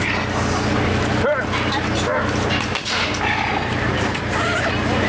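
Steady low mechanical hum under scattered distant voices, with a short pitched yelp about a second in. Close handling and rustling as gear is packed into a duffel bag.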